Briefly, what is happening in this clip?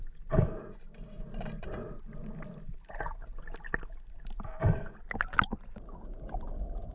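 Water heard from underwater, sloshing and gurgling.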